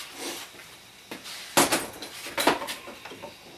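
Hand work on a wooden clock case: two sharp knocks about a second apart, with lighter clicks and rattles of tools and wood being handled.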